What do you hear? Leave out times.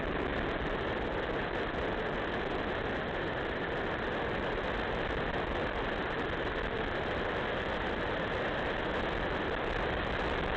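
Steady, loud driving noise from aboard a moving vehicle climbing a mountain road: engine running with rushing wind and road noise.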